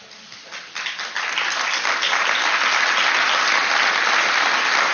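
Audience applauding: faint clapping at first that swells about a second in and then holds steady.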